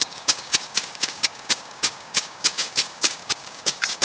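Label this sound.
machete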